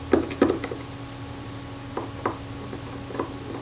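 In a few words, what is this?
shutter mechanism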